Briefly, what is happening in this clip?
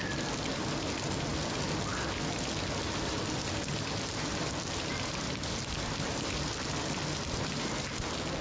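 Steady rain falling, an even hiss of many drops with no letup.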